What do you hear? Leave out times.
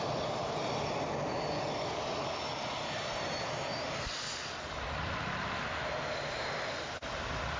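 Vacuum cleaners running steadily, drawing air through hoses to drive a LEGO radial six-cylinder vacuum engine, which runs smoothly under the steady noise.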